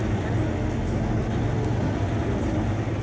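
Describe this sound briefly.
Mercedes-Benz Citaro C2 Euro 6 city bus idling at a stop.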